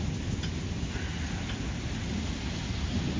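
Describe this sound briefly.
Heavy rain pouring, with hailstones ticking, and thunder rumbling low.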